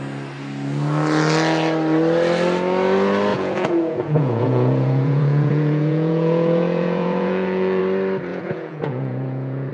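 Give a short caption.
Two Porsche 944 Turbo Cup race cars' turbocharged 2.5-litre four-cylinder engines accelerating hard uphill one after the other.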